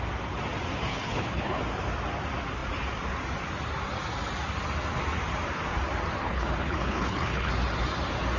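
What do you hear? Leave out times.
Diesel passenger railcar running near the platform.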